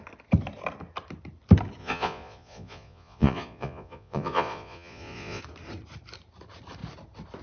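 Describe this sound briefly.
Steel blade scraping old glue off wooden joint surfaces in repeated short strokes, with sharp knocks and clicks of the wood and tool in between.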